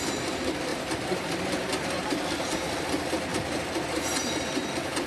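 Paper straw-making machine running: the spiral core-winder's drums, belts and rollers give a steady, fast mechanical clatter as paper strips are wound into a straw.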